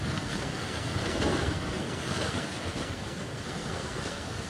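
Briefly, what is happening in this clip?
Steady rushing of a wide, muddy flash-flood torrent, with wind buffeting the microphone.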